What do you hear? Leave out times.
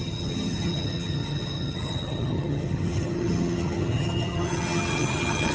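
Double-stack intermodal freight train rolling past with a steady low rumble of wheels on rail.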